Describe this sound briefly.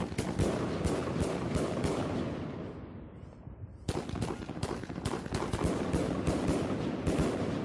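Multi-shot firework battery (cake) firing.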